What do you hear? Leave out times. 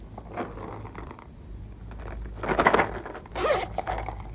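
Small plastic clay containers being handled: about six short bursts of crackly scraping and clicking, separated by quiet stretches.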